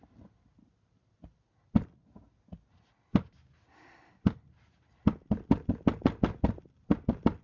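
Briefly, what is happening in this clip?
Wooden pick chipping at a hard plaster excavation block: a few separate knocks.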